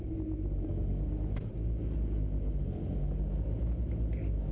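Rally car's engine running steadily, heard from inside the cabin, with a single sharp click about one and a half seconds in.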